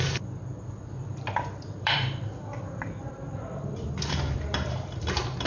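Frying meat sizzling in a pot cuts off within the first half second, then a few scattered clinks and scrapes of a serving spoon against the metal pot and plate, the sharpest about two seconds in and a cluster near the end.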